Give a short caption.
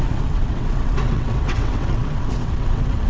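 Mercedes-Benz Actros SLT heavy-haul truck's diesel engine running steadily, heard from inside the cab, with a few light irregular clicks.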